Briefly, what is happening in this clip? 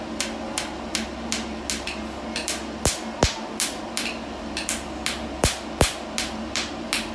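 Picosecond laser handpiece firing pulses on facial skin, each pulse a sharp snapping click.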